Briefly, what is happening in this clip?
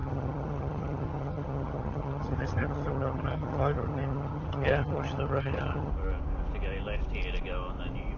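Steady low rumble of a 4WD's engine and tyres heard inside the cabin while cruising at about 50–60 km/h on a sealed road, picked up by a dashcam microphone.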